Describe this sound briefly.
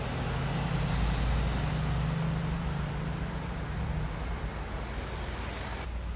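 Emergency-vehicle siren wailing.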